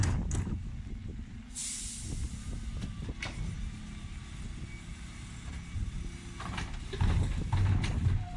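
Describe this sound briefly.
Dennis Elite 6 bin lorry's diesel engine running steadily.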